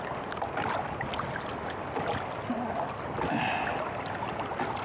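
Choppy sea water lapping against the hull of a small outrigger boat, with wind, a few faint knocks and one short, louder sound about three seconds in.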